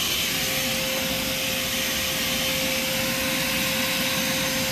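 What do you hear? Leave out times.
A high-speed power tool running steadily, giving an even whine at one fixed pitch over a rushing hiss, as it is used to clean cylinder heads.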